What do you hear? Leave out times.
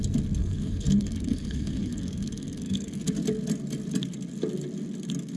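Bicycle drivetrain turning as the pedals are cranked by hand: the chain runs over a freshly wax-lubed Shimano seven-speed freewheel and through a SRAM 3.0 rear derailleur with a steady whir, with clicks now and then as it shifts through the gears.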